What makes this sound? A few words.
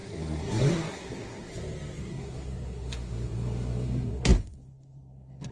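car engine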